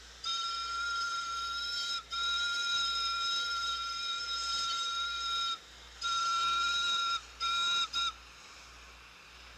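Steam locomotive whistle blowing a series of blasts on one high, steady note: two long blasts, then a shorter one and two quick short toots that end about eight seconds in.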